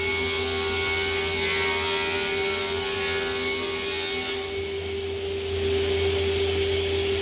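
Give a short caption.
Sliding panel saw running with a steady hum while a sheet of 6 mm plywood is pushed through on its sliding table for a cut.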